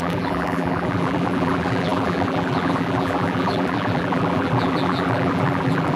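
Steady hum of distant road traffic, with a few faint, short, high bird chirps.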